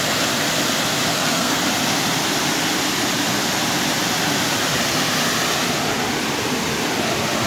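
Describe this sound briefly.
Small waterfall pouring down a rock face into a plunge pool: a steady rush of falling water.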